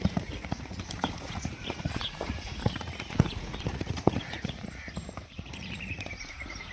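Hoofbeats of several horses galloping and cantering loose on sand, many quick irregular thuds. Near the end a horse whinnies, one call that falls in pitch.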